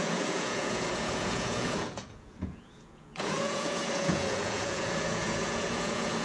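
Electric winch motor whining under load as it pulls a heavy vehicle, in two runs: about two seconds, a short pause, then about four seconds.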